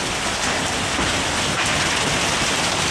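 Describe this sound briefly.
Heavy hail falling with rain: a steady dense hiss, broken throughout by frequent sharp knocks of individual hailstones striking the ground and wet paving.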